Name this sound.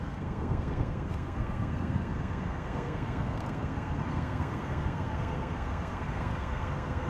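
traffic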